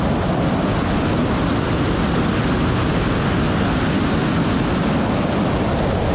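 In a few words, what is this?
wind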